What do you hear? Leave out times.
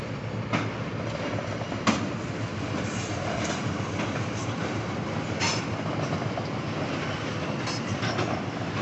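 Freight train rolling across a steel truss bridge: a steady rumble of the cars, with repeated clicks of the wheels over the rail joints. Several short high wheel squeals come through.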